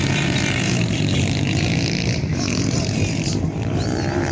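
Motocross dirt bikes racing on a dirt track, their engines revving, the pitch rising and falling as riders work the throttle.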